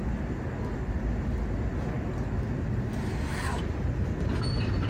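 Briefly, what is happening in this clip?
Putty knife working wood filler into a speaker cabinet's chipped corner: a few light clicks and taps over a steady low outdoor rumble.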